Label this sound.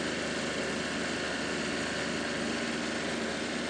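snowblower engine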